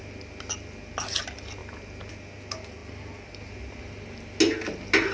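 Metal spoon clinking and scraping lightly against a wok and a steel bowl as a wet chopped onion, tomato and green chilli mix is spooned into oil, with two louder knocks near the end.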